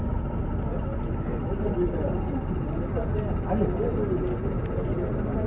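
Indistinct voices of several people talking over a steady low rumble.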